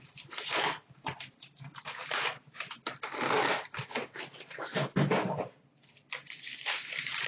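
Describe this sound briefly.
Hobby box of 2016-17 Upper Deck SP Authentic hockey cards being torn open and its packs ripped, with wrappers crinkling and cards handled: a run of short, irregular tearing and rustling noises with brief quiet gaps.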